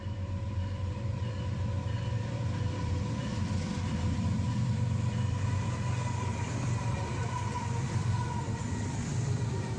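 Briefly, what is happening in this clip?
BNSF freight train's diesel locomotives approaching and passing close by.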